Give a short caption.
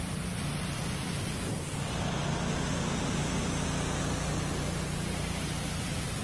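Pressure washer running steadily, its pump motor humming under the hiss of the high-pressure water jet spraying onto a truck's body panels and wheel well.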